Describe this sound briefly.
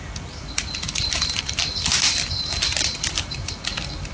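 A mirror cube (3x3 mirror-blocks puzzle) being turned by hand: an irregular run of plastic clicks and clacks as its layers rotate, with a few sharper snaps among softer ones.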